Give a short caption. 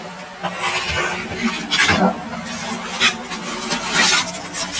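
Cardboard retail packaging handled with cotton-gloved hands: the box rubbing and scraping, an inner box sliding out of its sleeve, and many light clicks and taps.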